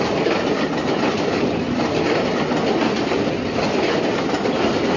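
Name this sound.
train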